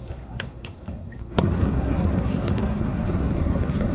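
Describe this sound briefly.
Close-up mouth sounds of chewing soft rice, with scattered wet clicks and smacks.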